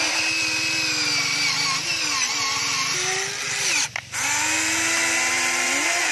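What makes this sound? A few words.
RC excavator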